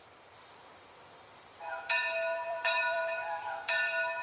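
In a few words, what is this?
church bell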